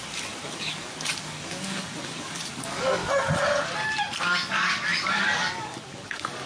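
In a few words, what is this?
poultry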